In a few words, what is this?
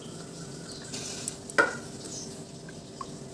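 water splashing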